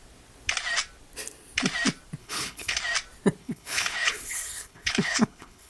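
Phone camera shutter sound clicking over and over in quick, uneven succession, about a dozen shots.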